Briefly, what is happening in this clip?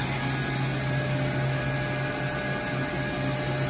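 Steady low hum of a powered-up Mazak Nexus 510C CNC vertical machining center idling, a constant drone with faint higher tones and no cutting or distinct strokes.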